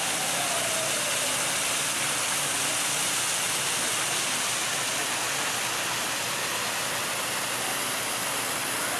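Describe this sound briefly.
Floodwater being pumped out of buildings and gushing from the open end of a fire hose onto the pavement: a loud, steady rush, with an engine running underneath.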